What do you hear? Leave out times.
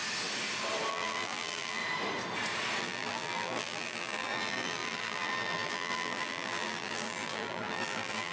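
Locomotive rolling along jointed track, with the steady rumble of its running gear and a high wheel squeal on the curving rail that comes and goes, over light clicks from rail joints.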